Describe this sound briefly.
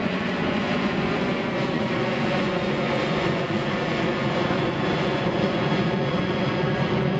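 Twin-engine jet airliner climbing out after take-off, its engines making a steady roar with several held whining tones in it, growing slightly louder later on.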